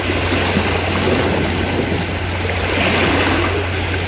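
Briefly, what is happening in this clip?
Small sea waves washing against shoreline rocks.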